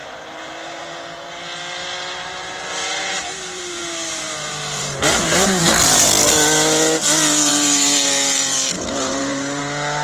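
Lancia Stratos HF rally car's Ferrari Dino V6 accelerating hard up through the gears as it approaches, passes close and pulls away. The pitch climbs in each gear and drops at each upshift, and it is loudest as the car passes about five and a half seconds in. The sound cuts off suddenly near the end.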